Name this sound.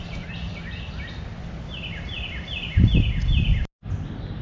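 songbird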